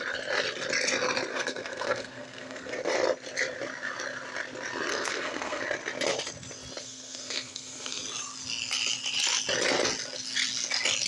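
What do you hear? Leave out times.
Plastic toy trains and track being knocked about and toppled, clattering and rattling.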